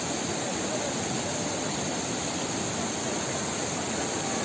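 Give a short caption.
Fast-flowing mountain stream rushing steadily, an even wash of water noise with no pauses.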